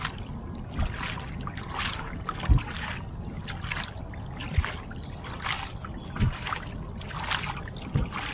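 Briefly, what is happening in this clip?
Kayak paddle strokes on calm lake water.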